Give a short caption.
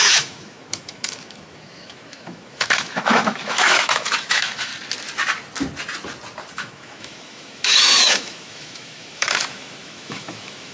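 Cordless drill driving screws into PVC pipe fittings in several runs.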